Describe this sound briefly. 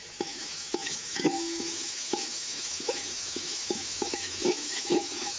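Metal spatula scraping and knocking against an aluminium pot, stirring curry masala that sizzles in hot oil.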